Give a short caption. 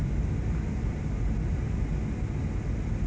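Steady low rumble of jet airliner cabin noise, engines and airflow, during the descent to landing.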